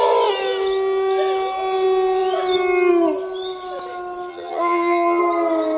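Several overlapping animal howls: long held notes that bend and slide down at their ends, with a fresh howl rising about five seconds in.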